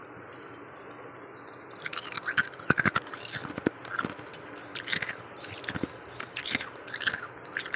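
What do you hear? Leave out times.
Someone chewing freezer frost.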